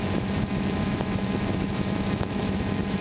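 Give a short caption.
Multirotor drone's motors and propellers humming steadily.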